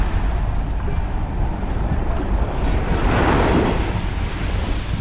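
Small waves breaking and washing up the sand at the shoreline, with one louder wash about three and a half seconds in. Wind rumbles steadily on the microphone underneath.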